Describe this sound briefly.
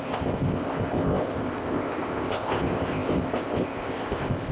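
Diesel railcar running, heard from on board: a steady engine drone under wheels clicking and rattling over the rails.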